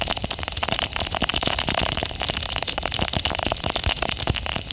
Sound effects > Objects / House appliances
A hydrophone recording of water running from a tap into a bathroom sink.